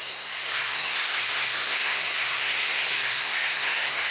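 A large congregation applauding, a dense, steady clapping that grows a little louder after the first second.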